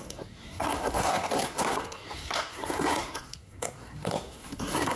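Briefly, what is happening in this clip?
A plastic thermostat and its plastic mounting frames being unpacked from a cardboard box and handled: rustling of cardboard and packaging with many small clicks and clatters of hard plastic.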